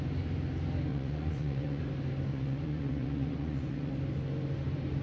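Steady cabin noise of a moving vehicle: a constant low hum with a steady drone under it, at an even speed.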